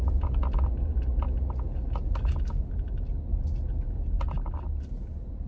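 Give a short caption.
Car interior driving noise: a steady low rumble of engine and tyres.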